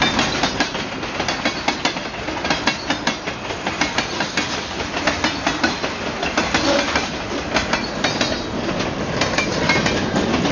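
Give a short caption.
Freight train cars, boxcars and tank cars, rolling past close by.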